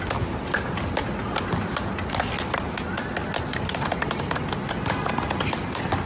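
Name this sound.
hand claps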